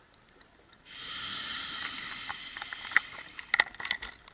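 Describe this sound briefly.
Scuba diver breathing through a regulator underwater.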